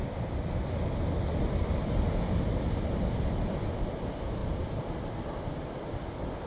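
Steady wash of ocean surf, with wind buffeting the microphone as a low rumble; it swells a little about one and a half seconds in.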